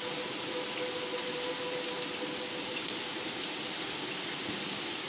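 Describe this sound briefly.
Steady rain hiss with a few single drops landing sharply.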